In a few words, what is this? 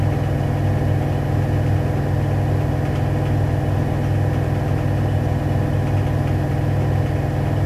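washing machine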